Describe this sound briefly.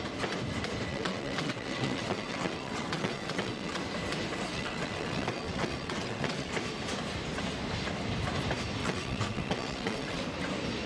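Thameslink Class 700 (Siemens Desiro City) electric multiple unit rolling along the platform close by, a steady rumble with its wheels clicking over rail joints and points.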